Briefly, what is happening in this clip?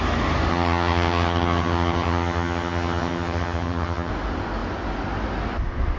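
Fire engines' diesel engines running and driving past on a street, with road traffic noise.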